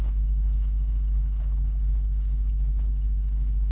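Loud, steady low electrical hum, mains hum picked up on the microphone recording, with no speech.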